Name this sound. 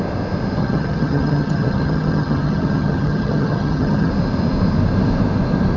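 steam whistle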